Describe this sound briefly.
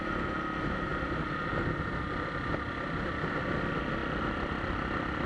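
Motorcycle engine running at a steady pace while riding, with wind rumbling on the microphone.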